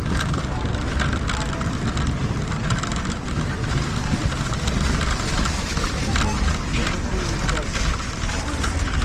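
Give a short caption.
Shopping trolley being pushed through a supermarket, a steady low rolling rumble from its wheels with constant small rattles and clicks, and faint voices in the background.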